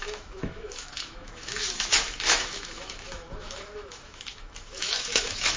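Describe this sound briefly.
Plastic wrappers of trading-card packs being torn open and crinkled by hand, in repeated irregular crinkles, some sharper and louder than others.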